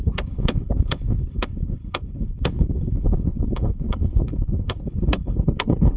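Steady low rumble with wind buffeting the microphone aboard a boat, cut by sharp ticks about twice a second.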